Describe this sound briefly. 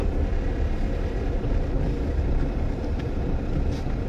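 A car driving, heard from inside the cabin: a steady low rumble of engine and tyre noise.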